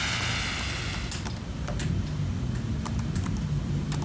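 Laptop keyboard keys pressed one at a time, faint separate clicks about two or three a second, on a Lenovo Yoga 730-15 being typed across its letter keys to test for keys that do not register. The tail of a whoosh fades out in the first second.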